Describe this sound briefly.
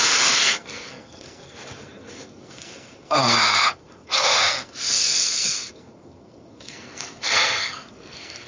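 An elderly man's heavy, labored breathing.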